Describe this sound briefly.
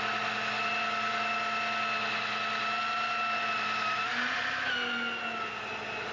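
Bucket truck's PTO-driven hydraulic system whining under load as the outriggers are lowered, over the truck's running engine.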